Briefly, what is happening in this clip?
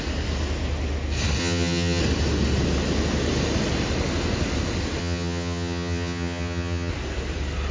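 Loud, steady seashore noise: wind rumbling on the microphone.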